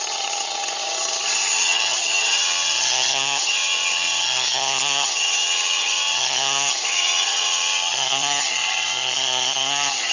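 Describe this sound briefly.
Stihl two-stroke chainsaw cutting through a neem log at high revs.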